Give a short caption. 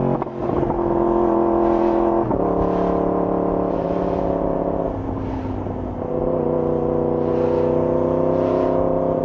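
Yamaha YZF-R1 inline-four sportbike engine through an Akrapovic full exhaust system, revving up and falling back again and again as the bike accelerates and slows. The pitch rises under throttle and drops several times.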